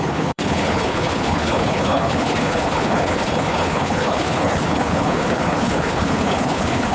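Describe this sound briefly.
Heartland Ferry's engines running with a steady low drone, under the rushing of the churning wake water.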